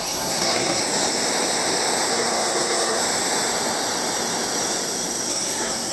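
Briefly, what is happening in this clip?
Gas blow torch burning with a steady rushing hiss as its flame plays on a steel ball.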